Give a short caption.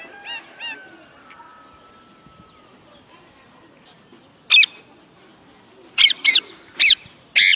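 Green parakeets screeching.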